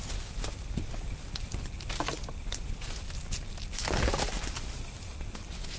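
A person moving through dry leaf litter and handling sticks: scattered rustles and small twig cracks, with one louder crunch about four seconds in.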